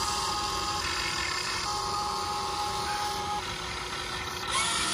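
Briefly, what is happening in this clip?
Small electric motors and plastic gearboxes of a radio-controlled dump truck whining as it runs. The whine shifts in pitch several times and briefly drops out a few times.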